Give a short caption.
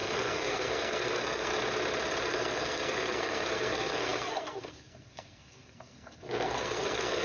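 Serger (overlock sewing machine) running, stitching the sides of PUL-and-fabric bag pieces in a continuous chain.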